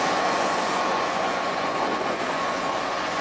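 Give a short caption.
Irish Rail 201 class diesel locomotive, with its two-stroke EMD 710 engine, under power as it draws its train away, the engine noise fading gradually as it recedes, with a steady high whine running through it.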